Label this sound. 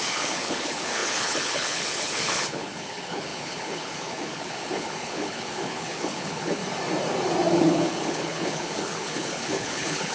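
steam locomotive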